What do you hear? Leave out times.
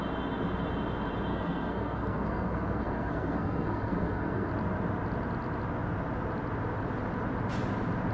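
Steady road and engine noise of a vehicle driving through a highway tunnel, heard from inside the cab.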